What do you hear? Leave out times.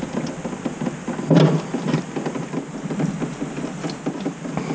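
Old engine oil dripping from the freshly opened oil filter mount onto a rag, a quick irregular run of small drips.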